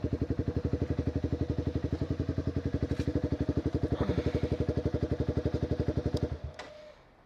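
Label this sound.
motorcycle engine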